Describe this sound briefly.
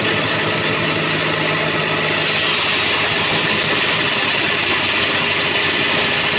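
Band sawmill running and cutting lengthwise through an old trembesi (rain tree) log: a steady machine drone with the blade's hiss in the wood.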